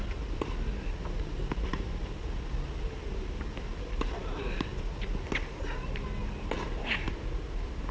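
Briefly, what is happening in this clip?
A tennis rally.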